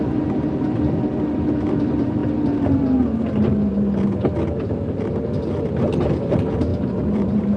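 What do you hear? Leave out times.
Forklift engine running as it is driven.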